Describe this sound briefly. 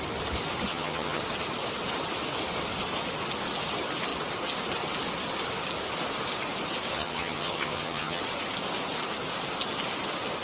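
Steady rain falling on leaves, an even hiss of drops with no change in strength.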